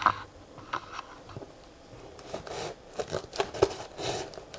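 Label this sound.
packaging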